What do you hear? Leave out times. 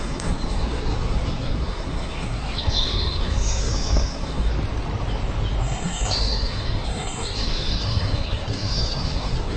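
Birds chirping: short high calls, many of them falling in pitch, coming in scattered clusters over a faint, steady low rumble.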